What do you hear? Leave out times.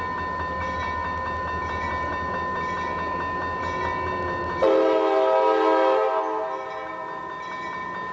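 CSX diesel locomotive's air horn sounding three chord blasts as it approaches: two short.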